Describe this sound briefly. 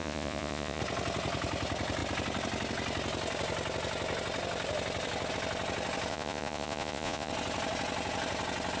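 Single-cylinder diesel engine of a two-wheel hand tractor running steadily, with a rapid, even beat of firing strokes.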